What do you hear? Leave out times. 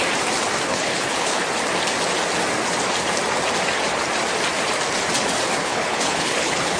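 Rain falling steadily.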